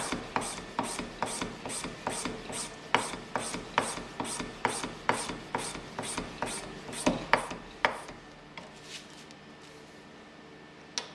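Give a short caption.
Bagpipe reed gouging machine shaving a strip of cane.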